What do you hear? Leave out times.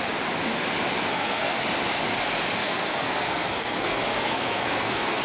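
Waterfall rushing: a steady noise of falling water.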